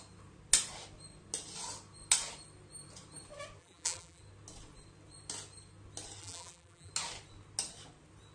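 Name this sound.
spoon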